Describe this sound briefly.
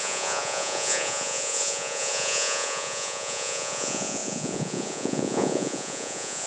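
Heavy earthmoving machinery working on a beach.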